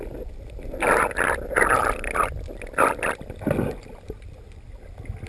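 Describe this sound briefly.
Muffled underwater rushing and churning of ocean surge heard through a GoPro's waterproof housing while snorkeling over reef.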